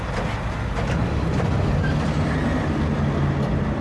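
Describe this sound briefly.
Heavy eight-wheel diesel dump trucks drive over rough dirt, their engines running steadily.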